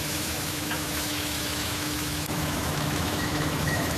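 Hilsa fish steaks sizzling steadily as they fry in shallow oil on a large flat griddle, with a faint steady hum underneath.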